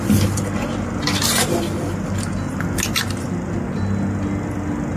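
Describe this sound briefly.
Plastic rattan strands and small weaving tools being handled, giving scattered light clicks and clinks over a steady low hum.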